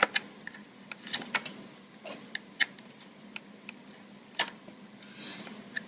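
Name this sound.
pry tool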